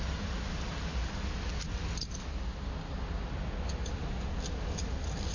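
Steady, loud rushing noise with a heavy low rumble, broken by several short metallic clinks of via ferrata carabiners.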